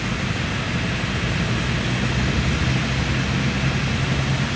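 Steady jet-aircraft noise across an airport apron: an even drone with a low hum under it and a faint high hiss on top.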